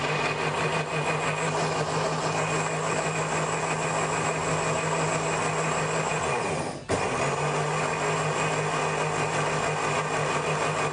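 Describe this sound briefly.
Countertop electric blender running steadily, blending a thick peach and ice-cream shake.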